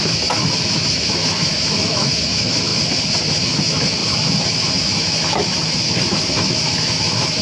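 A steady high hiss of outdoor ambience over a low rumble, broken by two sharp knocks: a light one about half a second in and a louder one near six seconds in.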